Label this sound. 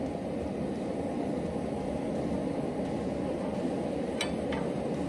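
hydraulic press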